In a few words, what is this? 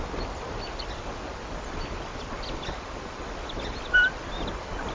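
bird chirps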